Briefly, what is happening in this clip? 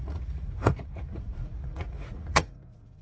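Plastic A-pillar trim in a car's cabin being handled and pressed against the pillar: a run of clicks and knocks.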